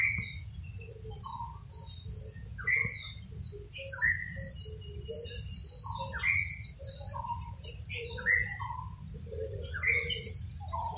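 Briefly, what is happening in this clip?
Birds chirping and calling over and over, short rising and falling notes, over a steady high-pitched insect drone that is the loudest sound throughout.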